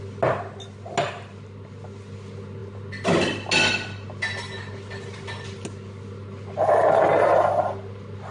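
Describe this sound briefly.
Metal spoon scraping and clinking against a glass mixing bowl and a ceramic serving bowl as tuna salad is scooped out, in irregular clinks and scrapes.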